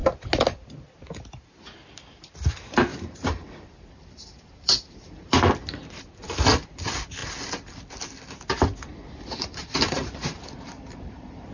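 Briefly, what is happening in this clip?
Small plastic plant pots being handled and set down on a plastic-sheeted table, with scattered crinkling and light knocks.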